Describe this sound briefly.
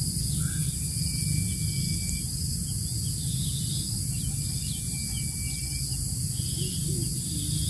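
Birds calling in a regular repeating pattern.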